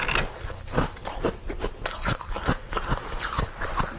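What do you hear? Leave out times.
Biting and crunching of moulded basil-seed ice: a string of sharp cracks as the ice is bitten off and chewed.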